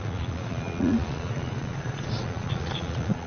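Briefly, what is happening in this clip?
Insects calling in one unbroken, steady high-pitched drone, over a low background rumble.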